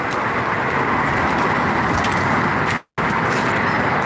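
Steady rumble of road traffic and open-air wind noise. The audio cuts out completely for a moment about three seconds in.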